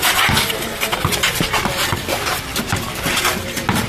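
Basketball bouncing on a concrete court as it is dribbled: a string of thuds at uneven spacing, a little under two a second.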